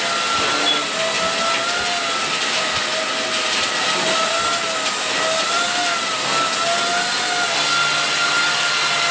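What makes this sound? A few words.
vacuum cleaner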